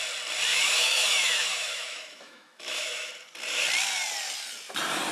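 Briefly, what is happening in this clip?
Handheld power drill running in several bursts.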